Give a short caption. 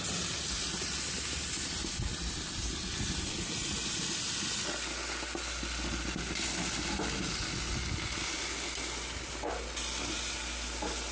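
Sausages sizzling steadily on a barbecue grill grate, with sharp metal clicks now and then as tongs grip and turn them against the grate.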